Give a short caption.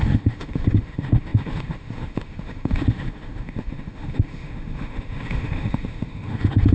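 Mountain bike riding fast over a bumpy dirt trail: the bike and its mounted camera knock and rattle irregularly over the rumble of the tyres on the dirt.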